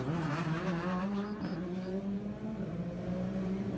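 Rally car engine accelerating hard, its pitch climbing through the revs and then holding high and steady. A couple of sharp cracks come right at the start.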